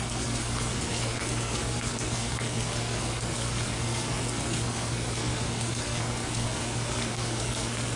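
Greyhound licking dog ice cream out of a small cup: faint, irregular tongue clicks and smacks against the cup, over a steady low hum.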